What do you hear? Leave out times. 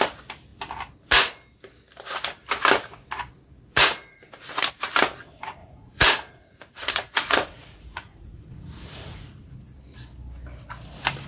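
Sharp plastic clicks and clacks from a Nerf-style foam-dart toy blaster's mechanism being worked by hand, coming in irregular clusters.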